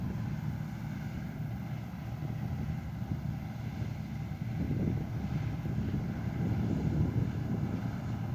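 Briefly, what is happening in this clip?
Bizon Z056 combine harvester running while it harvests wheat: its diesel engine and threshing machinery make a steady low drone with a few faint steady whining tones above it.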